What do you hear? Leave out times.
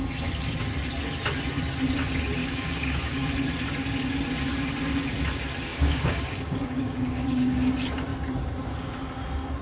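M7 railcar toilet flushing.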